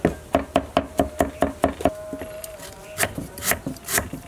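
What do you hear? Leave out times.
Knife chopping garlic on a thick wooden chopping board. Scattered sharp knocks.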